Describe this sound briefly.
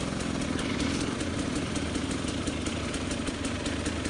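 Dirt bike engine running at low, fairly steady revs while the bike wades through a shallow river.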